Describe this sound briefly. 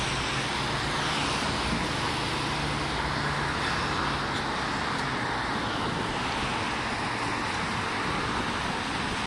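Steady city road traffic noise, with the low rumble of passing vehicles swelling and fading several times.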